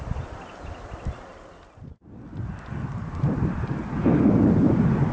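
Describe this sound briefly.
Wind gusting on the microphone over a steady rushing outdoor noise.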